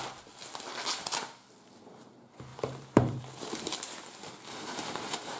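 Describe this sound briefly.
Packaging crinkling and rustling in bursts as it is handled and unwrapped by hand.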